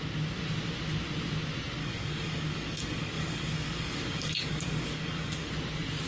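Steady hiss with a low hum underneath, broken by a few short sharp clicks, the loudest about four and a half seconds in.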